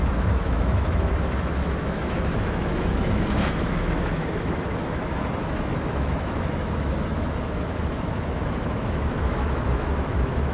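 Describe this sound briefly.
Diesel engine of a MAN tractor unit running with a steady low rumble as the truck pulls slowly past at low speed.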